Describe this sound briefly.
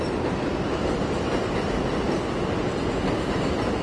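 Elevated subway train running on the steel el structure overhead.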